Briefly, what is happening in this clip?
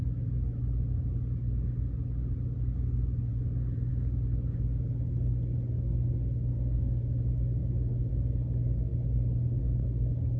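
Steady low hum.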